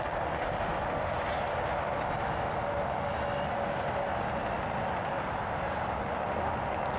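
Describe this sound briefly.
Radio-controlled scale autogyro flying overhead, its small engine and propeller running with a steady drone under power.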